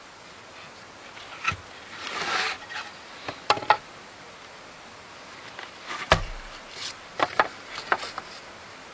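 Irregular knocks, clicks and rustling of hands working with wood, with a heavier thump about six seconds in.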